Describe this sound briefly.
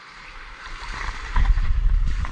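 Indoor swimming pool hall: echoing water splashing and lapping, with scattered clicks.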